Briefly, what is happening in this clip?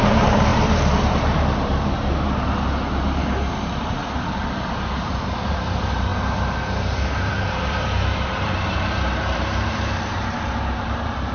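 Boeing 787 airliner's jet engines running at taxi power.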